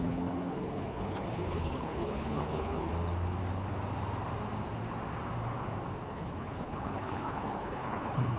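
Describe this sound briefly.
A motor vehicle engine running close by.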